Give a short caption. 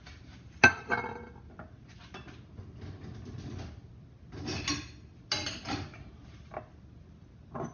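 Dishes and cutlery clinking and clattering as they are handled and set down, in irregular knocks with a few short ringing clinks.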